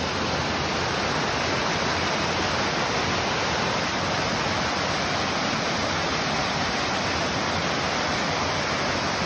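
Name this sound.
waterfall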